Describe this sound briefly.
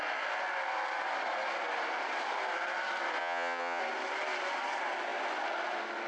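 A pack of 360 sprint cars, 360-cubic-inch V8 racing engines, running at race speed on a dirt oval. Several engines sound at once, their notes rising and falling continuously as the cars lap.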